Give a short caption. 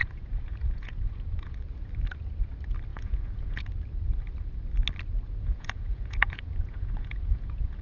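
Water sloshing and splashing close to a vest-mounted GoPro Hero2 in its housing as a retriever swims, with a steady low rumble and many sharp splashes from its paddling.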